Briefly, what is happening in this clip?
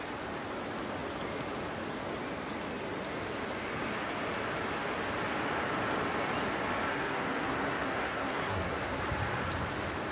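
Steady hiss of wind-driven freezing rain and sleet coming down hard at night.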